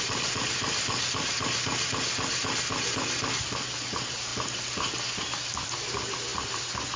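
Twin-cylinder steam engine running with a faint, quick, even beat of several knocks a second. The beat drops in level just after the start and again about halfway through.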